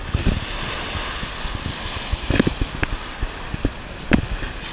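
Wind buffeting the camera microphone over the wash of small surf at the water's edge, with a couple of sharp knocks, about two and a half and four and a half seconds in.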